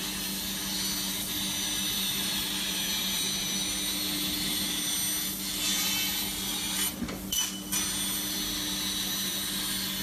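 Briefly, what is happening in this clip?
CNC fiber laser cutting machine cutting steel sheet.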